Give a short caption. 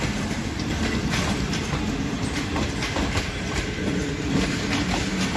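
Pakistan Railways passenger coaches rolling past on the adjacent track: a steady rumble with the wheels clicking over the rail joints.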